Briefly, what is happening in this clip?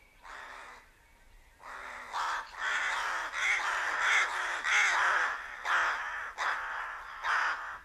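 A flock of rooks cawing, with many harsh calls overlapping.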